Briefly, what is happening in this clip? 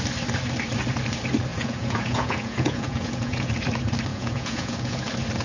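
Oil sizzling in a wok as spices fry, stirred with a silicone spatula, with a few light taps and a steady low hum underneath.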